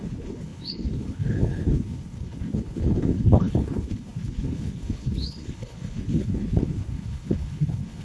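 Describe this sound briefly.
Wind buffeting the microphone in uneven gusts.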